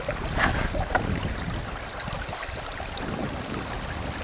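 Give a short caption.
Water running steadily down a gold-panning sluice box and over its riffles, carrying fine gravel.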